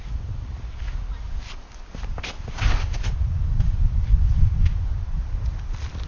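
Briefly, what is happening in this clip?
Footsteps of a disc golf run-up and throw on a turf tee pad.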